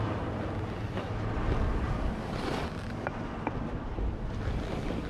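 Skis hissing and scraping over packed snow, with wind rushing over the microphone. The noise swells a little before the middle, and two sharp clicks follow soon after.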